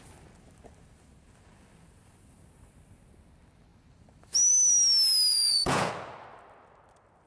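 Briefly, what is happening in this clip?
Two Black Scorpion Super Whistling firecrackers, each lit in turn.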